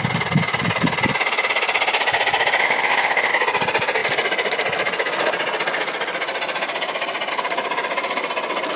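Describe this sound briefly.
Battery-powered garden-railway Mallet locomotive pulling a train of coaches, with a steady rolling noise from wheels on the track.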